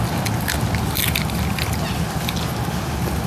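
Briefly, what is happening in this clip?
Siberian husky chewing raw chicken: scattered mouth clicks and crunches.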